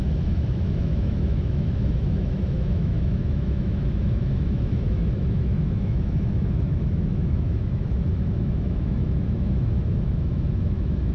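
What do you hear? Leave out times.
Steady low rumble of jet engine and airflow noise inside the cabin of an Embraer E175 in flight, heard from a seat beside the wing and its General Electric CF34 turbofan.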